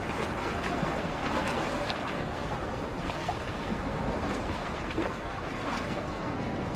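Sea water sloshing and splashing around a man wading waist-deep as he gathers up a wet cast net by hand, over a steady rush of water, with a few small sharp splashes.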